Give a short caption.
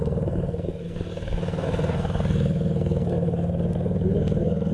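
Boat outboard motor running steadily at trolling speed, a loud, even low hum heard close up at the stern.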